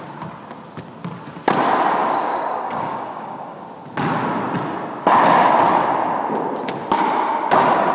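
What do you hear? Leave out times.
Squash ball struck by a racket and rebounding off the walls and wooden floor of a squash court.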